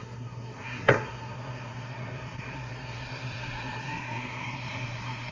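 A click as a cheap robot vacuum is switched on and a knock about half a second in, then its small electric motor runs with a steady buzzing hum of several tones.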